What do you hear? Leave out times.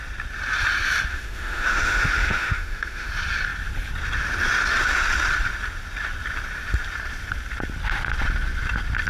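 Edges scraping and carving on packed snow during a fast downhill run, with a hiss that swells and fades with each turn and scattered knocks over bumps. Wind buffets the microphone throughout.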